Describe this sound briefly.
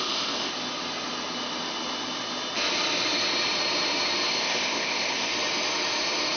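Philco stand mixer running, its wire balloon whisk beating eggs and sugar in the steel bowl until they double in volume for a sponge cake.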